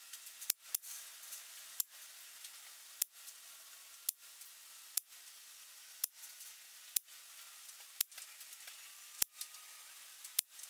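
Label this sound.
pellet impact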